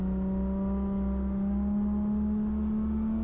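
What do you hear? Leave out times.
Kei van engine heard from inside the cabin while driving, its note climbing slowly as the van accelerates.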